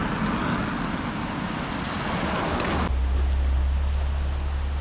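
Vehicle and street noise. About three seconds in, the sound changes abruptly to a steady low hum.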